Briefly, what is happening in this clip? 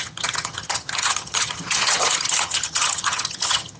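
Clear plastic packaging bag crinkling and crackling as it is handled and turned over in the hands, with many irregular sharp crackles.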